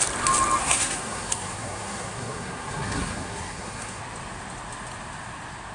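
Heavy dump trucks' diesel engines rumbling as they pass and pull away, the sound slowly fading. A short high beep sounds about half a second in.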